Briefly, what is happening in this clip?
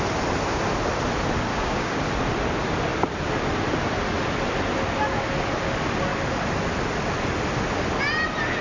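Steady rush of falling water, the constant noise of a waterfall.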